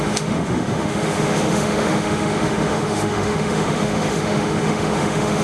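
Small motor boat's engine running steadily while the boat cruises, a constant low hum.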